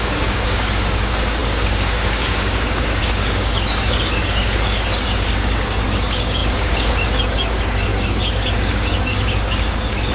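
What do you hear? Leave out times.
Steady lakeside ambience: a hiss of wind and water over a low, even hum.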